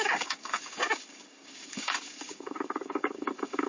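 Marker pen squeaking on a whiteboard while text is written: a rapid run of short squeaks, densest near the end, with a sharp click about two seconds in.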